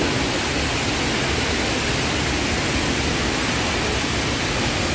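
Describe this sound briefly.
Steady rush of water from the Rain Vortex, Jewel Changi's indoor waterfall, pouring down into its pool.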